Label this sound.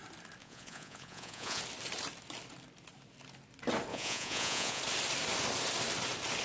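plastic bag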